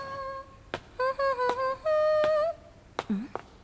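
A voice humming a short tune in high, held notes, with sharp clicks between the phrases. The longest and loudest note comes about two seconds in, and a brief low sliding sound follows near the end.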